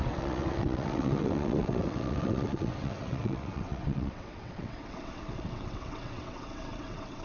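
Exhaust note of a Subaru Legacy B4 2.0GT spec.B's turbocharged 2.0-litre flat-four (boxer), heard at the twin tailpipes. The engine is held at raised revs with a rising pitch, then drops back about four seconds in to a steady idle.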